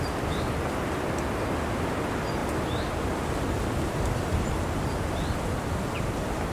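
Countryside ambience: a steady low background rush with faint, scattered short high chirps from birds.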